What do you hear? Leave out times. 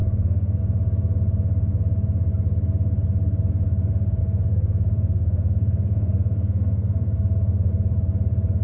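V/Line VLocity diesel railcar running at speed, heard from inside the carriage: a steady low engine drone with a faint steady whine above it, unchanging throughout.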